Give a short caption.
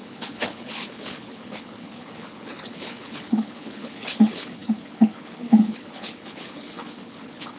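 Hands kneading a soft yeast dough for paska on a floured wooden board: faint scratchy rustles and soft pats.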